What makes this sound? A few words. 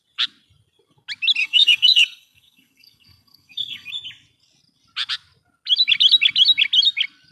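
bulbul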